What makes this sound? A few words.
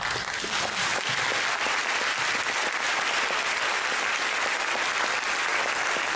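applause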